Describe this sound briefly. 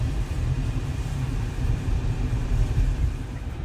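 Car cabin noise while driving: a steady low rumble of road and engine under a hiss.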